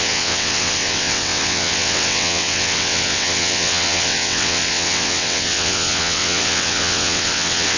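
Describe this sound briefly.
Waterfall in flood after a typhoon's heavy rain: a steady rush of water pouring over the falls and churning in the pool below.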